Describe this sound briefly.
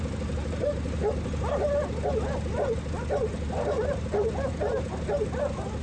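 Outdoor field sound of a steady low rumble.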